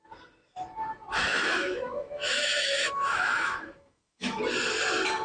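A man breathing hard through his mouth, four forceful breaths about a second apart, as he braces to start a set of lat pulldowns.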